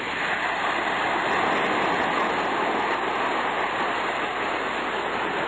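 Sea surf washing in a steady rush, swelling over the first second or two and then easing off slowly.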